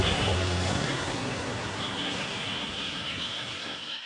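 Outdoor ambient noise with faint, irregular high chirping, fading steadily down. A low hum under it stops about a second in.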